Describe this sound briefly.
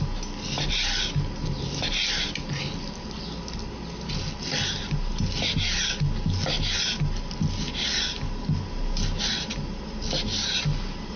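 Kitchen knife slicing raw meat into strips on a bamboo cutting board.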